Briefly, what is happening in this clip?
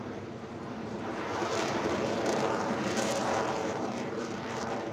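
Fighter jet in flight, its jet engine a steady roar with a droning hum running through it, swelling and easing slightly.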